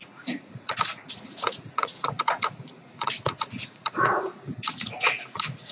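Poker chips clicking against each other as they are pushed and stacked, a quick irregular run of sharp clacks.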